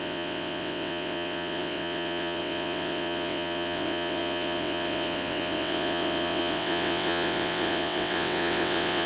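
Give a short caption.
Husqvarna two-stroke chainsaw cutting into a log under load, its engine pitch wavering as the chain bites.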